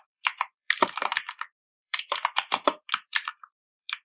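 Typing on a computer keyboard: quick runs of key clicks in two bursts, with a short pause between them.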